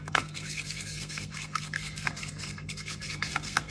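A spoon stirring thin besan (gram flour) batter in a stainless steel bowl, with quick irregular scrapes and taps against the bowl's side, over a steady low hum.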